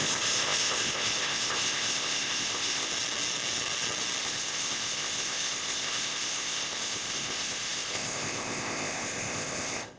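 Flux-cored wire welding arc from a Seibi EG-M100 100 V inverter semi-automatic welder at maximum voltage, running steadily as a stable arc. It cuts off suddenly near the end, as the household circuit breaker trips.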